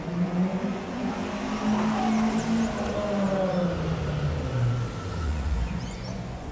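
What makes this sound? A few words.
vehicle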